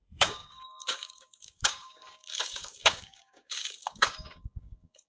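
A series of sharp knocks, roughly one a second, each with a brief metallic ring.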